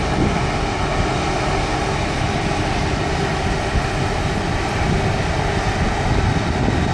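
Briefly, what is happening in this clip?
Claas Lexion 670 combine harvester running, a steady machine hum with a held tone.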